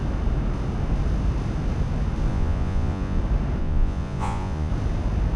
Oberbilk, Düsseldorf, Deutschland - Düsseldorf, tanzhaus nrw, main stage
At the empty main stage hall of the tanzhaus nrw. The sound of the ventilation and the electric lights.
This recording is part of the exhibition project - sonic states
soundmap nrw - sonic states, social ambiences, art places and topographic field recordings
soundmap nrw - social ambiences, sonic states and topographic field recordings